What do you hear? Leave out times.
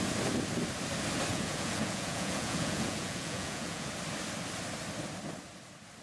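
Beehive Geyser erupting: the steady rushing hiss of its water-and-steam column jetting from the cone.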